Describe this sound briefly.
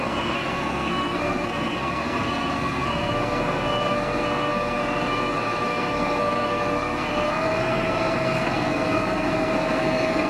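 Scania hook-lift truck's diesel engine running while its hydraulic hook arm lifts the mass decontamination pod.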